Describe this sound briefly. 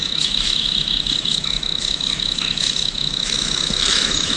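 Insects trilling: one steady, high, fast-pulsing trill runs throughout.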